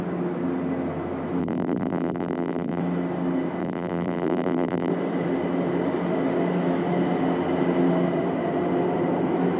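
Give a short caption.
São Paulo metro trains: a train's motors hum, with a whine rising slowly in pitch as it gets moving.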